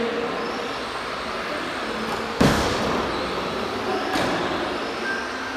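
Tamiya TT01E 1:10-scale electric RC racing trucks running on the track, their motors whining with gliding pitch over steady tyre noise. A sharp knock about two seconds in is the loudest sound, with a lighter one about two seconds later.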